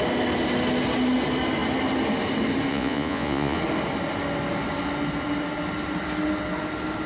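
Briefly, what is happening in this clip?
Class 455 electric multiple unit pulling away, its traction motors whining in several tones that rise steadily in pitch as it gathers speed, over the rumble of wheels on rail.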